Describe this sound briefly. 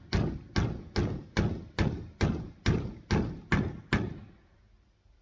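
Claw hammer driving a nail through corrugated PVC roofing sheet into the wooden roof frame: a few light taps to set it.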